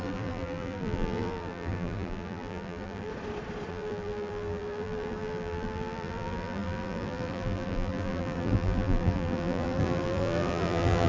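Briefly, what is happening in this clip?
Go-kart engine heard from on board the moving kart, its pitch rising and falling as the kart accelerates along the straights and slows into corners, over a low rumble.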